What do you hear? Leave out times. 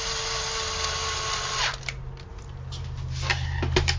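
Cordless drill/driver driving in the screws that hold a box-fan motor to its frame.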